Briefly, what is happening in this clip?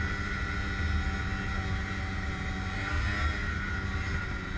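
Snowmobile engine running under way on the trail.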